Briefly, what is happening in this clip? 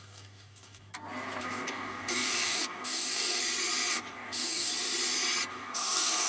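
A wooden handle spinning on a wood lathe, burnished by hand.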